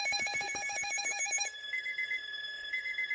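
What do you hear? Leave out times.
Midland weather alert radio sounding its alert for an incoming warning broadcast.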